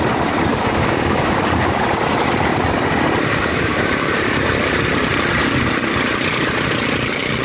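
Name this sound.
motorcycle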